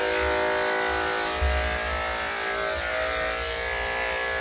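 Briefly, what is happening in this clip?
Electric dog grooming clippers running with a steady hum.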